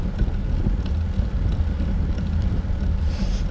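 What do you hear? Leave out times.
Steady low rumble of wind and road vibration on a bicycle-mounted GoPro while riding along a paved trail, with a couple of faint clicks.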